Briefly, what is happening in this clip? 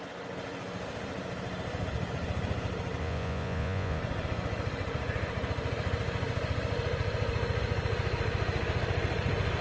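Honda PCX 125 scooter's single-cylinder four-stroke engine idling steadily.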